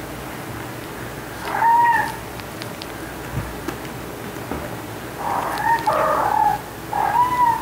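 Kittens meowing: one short meow about one and a half seconds in, then a quick run of three or four more near the end.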